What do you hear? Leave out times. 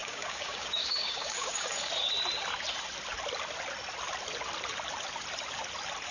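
Shallow stream trickling and splashing over rocks, a steady rush of water, with short high-pitched chirps in a few clusters.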